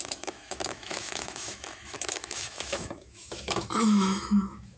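Close handling noise: crinkly rustling and scattered clicks. About four seconds in there is a brief low sound of a voice, in two short parts.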